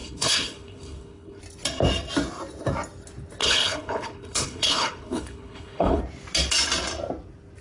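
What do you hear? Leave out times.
Steel spoon scraping and clinking against a non-stick kadhai and a stainless steel mixer jar as roasted ginger, turmeric and green chillies are scooped into the jar: about a dozen sharp clinks and scrapes at irregular intervals.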